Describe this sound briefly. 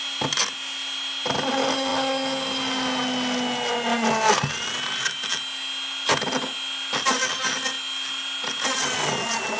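Cordless Dremel rotary tool running with a steady whine as its drill bit grinds into a plastic toy car, with scraping and knocks against the bench.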